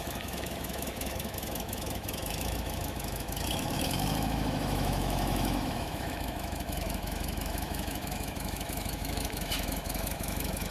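Volkswagen Kombi's rear engine running as the van reverses slowly, rising briefly in revs about three and a half seconds in and then settling back to a steady low running note.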